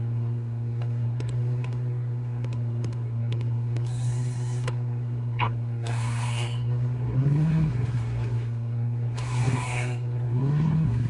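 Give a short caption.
Sports car running with a steady low hum.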